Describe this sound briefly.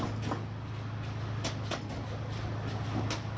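Rail vehicle running along the track: a steady low engine hum with frequent sharp, irregular clicks and knocks of wheels and running gear on the rails.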